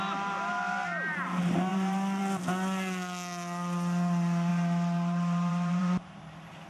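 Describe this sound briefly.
Rally cars at speed on a gravel stage, engine and gravel noise.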